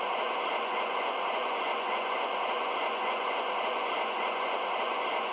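Recorded diesel engine idle played through the onboard speaker of an MTH Premier O scale Dash 8 model locomotive's Proto Sound 3.0 system: a steady running sound, thin, with almost no deep bass.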